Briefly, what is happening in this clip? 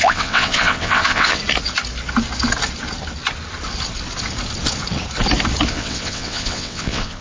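Water splashing and dripping in many short bursts as a fistful of small fish is shaken out of a mesh bait trap into a plastic bucket of water.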